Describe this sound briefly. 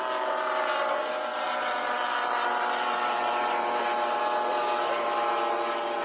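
Twin propellers of a 1:8 scale Dash 8 RC model airliner flying overhead: a steady multi-tone drone whose pitch drifts slightly as the model passes.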